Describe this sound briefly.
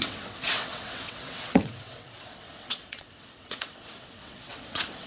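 Scattered clinks and knocks of hand tools and a twine-wrapped firework shell being handled on a workbench.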